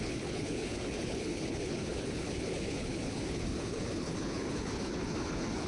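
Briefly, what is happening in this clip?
Steady, even rushing outdoor noise with no distinct events.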